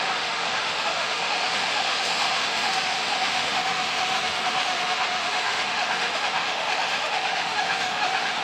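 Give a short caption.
O gauge model freight trains running on three-rail track: a steady rolling clatter of wheels and cars.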